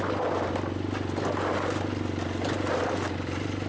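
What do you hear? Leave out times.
Arctic Cat snowmobile engine running steadily, with gravel crunching and scraping under the sled in several short bursts as it is moved across the gravel driveway.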